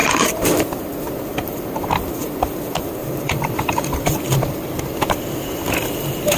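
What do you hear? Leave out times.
Raw bacon strips being peeled off a stack and laid by hand into a nonstick frying pan: scattered soft slaps and clicks of the strips and fingers against the pan.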